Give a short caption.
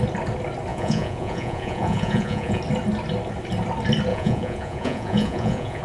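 Water draining out of a fiberglass bathtub: a steady, uneven low gurgle down the drain, with occasional drips.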